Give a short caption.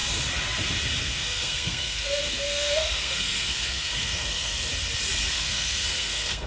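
Steady loud hiss of escaping steam from a Robert Stephenson & Hawthorns 0-4-0 saddle-tank steam locomotive, Agecroft No.3, as it moves slowly along the station with a coach.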